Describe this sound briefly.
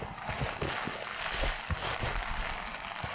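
Footsteps crunching through fresh snow while walking, a string of short, irregular crunches over a steady hiss of outdoor air.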